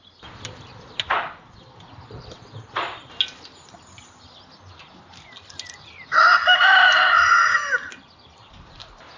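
A rooster crowing once, a single pitched call just under two seconds long that falls away at the end, more than halfway through. Before it, a few faint taps and clicks.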